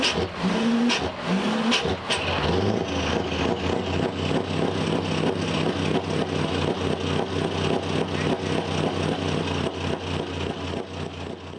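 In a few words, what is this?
truck engine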